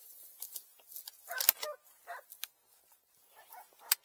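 A few short barks or yelps from hunting dogs, the loudest about one and a half seconds in and fainter ones later, among sharp clicks and rattles of gear from a hunter on the move.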